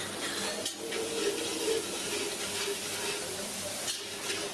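Vegetable pulao cooking in a large pot at a street stall: a steady hiss of frying and stirring, with a sharp metal clink about a second in and again near the end.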